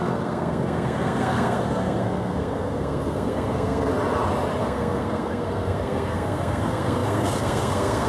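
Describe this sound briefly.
Airbus A350 airliner's Rolls-Royce Trent XWB jet engines running as it rolls along the runway: a loud, steady noise that holds evenly throughout.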